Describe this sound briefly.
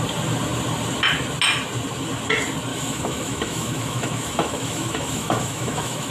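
A wooden spatula stirring chopped onion in a nonstick wok, knocking against the pan at irregular intervals over a steady hiss.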